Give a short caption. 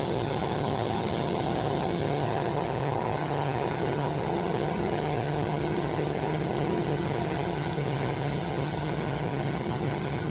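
Tram running, heard from inside the passenger cabin.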